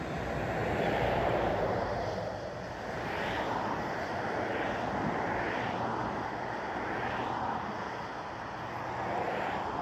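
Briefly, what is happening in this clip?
Road traffic on a busy main road.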